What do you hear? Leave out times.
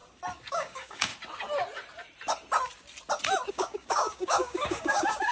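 Women laughing, with repeated sharp slaps of a straw broom hitting the ground and squeals from squeezed screaming rubber chickens.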